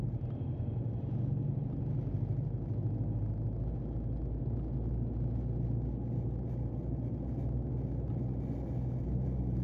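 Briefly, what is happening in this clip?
A heavy truck's diesel engine drones steadily, heard from inside the cab while driving, with a low pitch that shifts a little as it goes.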